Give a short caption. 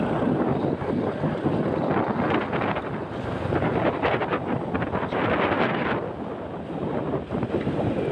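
Riding noise from a moving motorcycle: wind rushing and buffeting over the microphone, mixed with engine and road noise. It swells and eases unevenly throughout.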